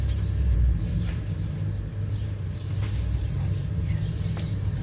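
Steady low rumble, with faint wet clicks and squishes from gloved hands rubbing garlic paste into a raw whole chicken.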